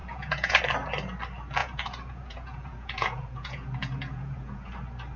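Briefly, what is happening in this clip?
Scattered light clicks and brief rustles of a small cardboard toy box being handled.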